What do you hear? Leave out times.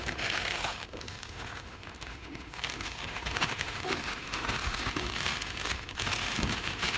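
Crinkling and rustling from something being handled, with scattered small clicks, coming and going in patches.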